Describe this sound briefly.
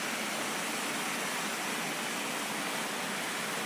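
Rushing water of a small waterfall pouring over rocks, a loud steady wash of noise.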